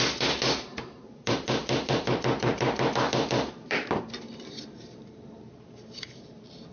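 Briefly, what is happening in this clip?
Fret wire being tapped into the fret slots of a cigar box guitar's wooden fretboard with a small hammer.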